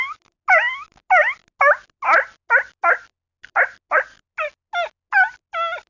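A person imitating a young dog: a quick run of about seventeen short yelping barks, each sliding down in pitch, two or three a second.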